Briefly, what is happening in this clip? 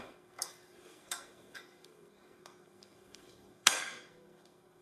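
Metal-on-metal tapping as a new bottom bearing is gently tapped into a vacuum cleaner's caster housing with locking pliers.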